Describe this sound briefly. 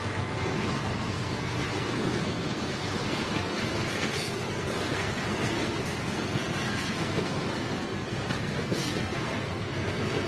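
Double-stack intermodal freight train rolling past on well cars: a steady rumble of steel wheels with clickety-clack over rail joints.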